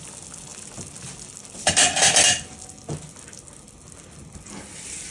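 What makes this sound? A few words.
kitchenware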